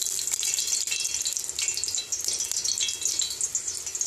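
Vegetable oil sizzling in a hot frying pan, a steady hiss with many small pops and crackles.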